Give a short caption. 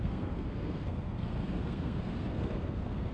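Steady road and wind noise of a car travelling at expressway speed: an even, deep rush of tyres and air that never changes.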